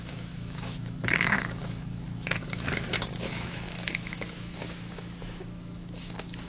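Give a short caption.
Boston Terrier puppy chewing and gnawing on a rubber band ball.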